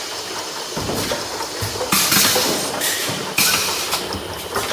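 Bottle filling and heat sealing machine line running: plastic bottles clattering along the conveyor and the mechanism knocking and clicking, with a short hissing burst about two seconds in and another past the middle.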